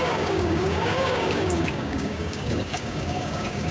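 Whole spices (cinnamon, cardamom and cloves) dropped into hot oil in an aluminium pot, giving a few faint light ticks. Under them runs a steady low rumble, and a wavering tone rises and falls through the first half.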